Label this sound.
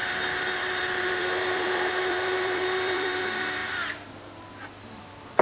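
drill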